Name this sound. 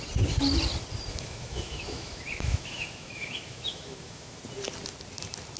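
birds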